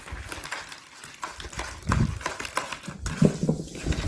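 A hand squishing and mixing a soft butter-and-yogurt mixture in a plastic bowl: irregular wet smacks and clicks, with a few dull knocks from about two seconds in.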